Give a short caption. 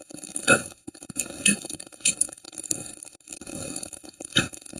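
Irregular small clicks and taps, about a dozen, from hand tools working on a phone motherboard while its USB-C pads are cleaned for soldering.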